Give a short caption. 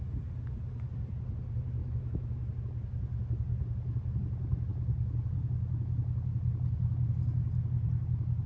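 2013 Ford Mustang GT's 5.0-litre V8 idling through an aftermarket MagnaFlow exhaust: a steady low rumble that grows gradually louder.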